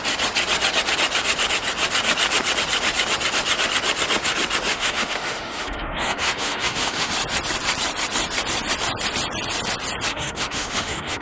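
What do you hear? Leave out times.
Hand saw cutting through a fallen branch in fast, steady back-and-forth strokes.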